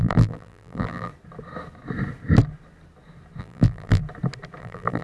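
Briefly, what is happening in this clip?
Small motorboat underway on the water, a steady low engine hum broken by a series of sharp knocks and thumps.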